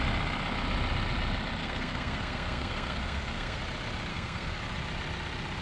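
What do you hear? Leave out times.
2015 Isuzu NPR HD's four-cylinder turbo-diesel engine idling steadily, with the cab tilted forward so the engine is uncovered.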